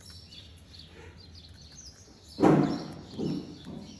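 Birds chirping faintly in the background. About two and a half seconds in comes a loud, short rush of noise, and a weaker one follows about half a second later.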